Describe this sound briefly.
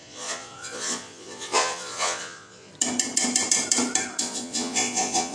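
A spoon stirring and scraping thick curry masala against the inside of an aluminium pressure cooker, in irregular strokes.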